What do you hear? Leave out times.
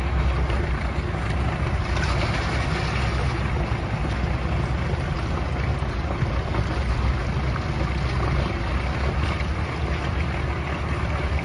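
A motor yacht's inboard engines running steadily at low speed as the boat manoeuvres, with some wind on the microphone.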